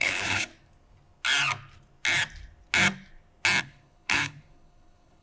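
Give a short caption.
Rattan cane strands scraping and rustling as they are threaded and pulled through the woven cane lattice of a chair seat.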